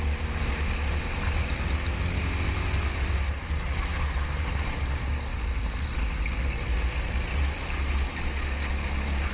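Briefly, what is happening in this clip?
Racing kart engine running, its pitch rising and falling with speed, over a heavy low rumble.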